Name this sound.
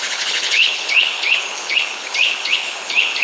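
songbird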